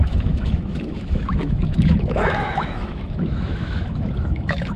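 Water sloshing and splashing against the side of a boat as a flathead catfish is held in the lake for release, under steady wind buffeting the microphone, with a brief louder rush of water about two and a half seconds in.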